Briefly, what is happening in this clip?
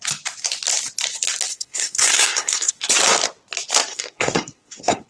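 Gypsy Queen baseball card packs being torn open by hand, their paper-and-foil wrappers crinkling and crumpling while the cards are handled and stacked: a continuous string of short, irregular, high-pitched rustles.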